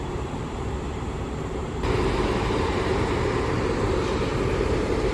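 WAP-7 electric locomotive standing at the platform, giving off a steady machinery hum that grows louder about two seconds in.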